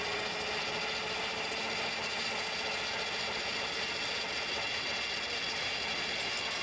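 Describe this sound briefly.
Threshing machine running at a steady pace, its slat straw stacker carrying straw up to the pile: an even, dense mechanical clatter and rattle with a few steady high whines.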